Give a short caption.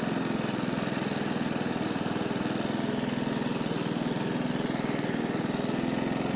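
Toro self-propelled walk-behind lawn mower's single-cylinder gas engine running steadily while cutting grass.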